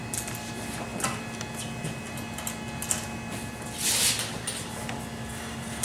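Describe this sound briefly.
Clear vinyl patio curtain being slid along its roller track and gathered up.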